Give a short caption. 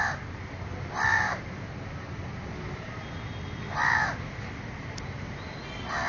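A crow cawing.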